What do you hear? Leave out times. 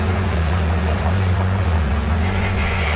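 Bulldozer's diesel engine running under load, with steel crawler tracks clanking and squealing amid irregular knocks.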